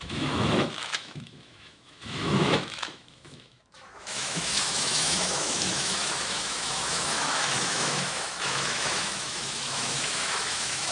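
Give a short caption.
A floor squeegee dragged across a soaked, foamy rug in three swishing strokes, pushing a wave of dirty wash water.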